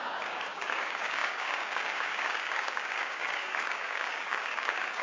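Audience applauding: many people clapping at a steady level.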